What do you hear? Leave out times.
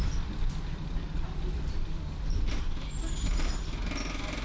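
Inside an Optare Solo single-deck bus under way: a steady low rumble of engine and road noise, with the fittings rattling and a few sharper knocks.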